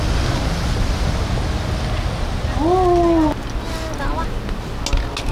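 Wind rumbling on the microphone, with one short pitched vocal call that rises and falls about halfway through, a fainter one just after, and a few sharp clicks near the end.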